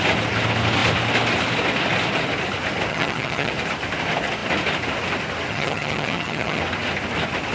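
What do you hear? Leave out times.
Steady rain falling on the forest canopy and ground, an even hiss of drops.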